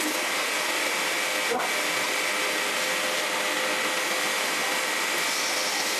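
Steady hiss with a faint, even hum from workshop equipment, broken by a single sharp click about one and a half seconds in.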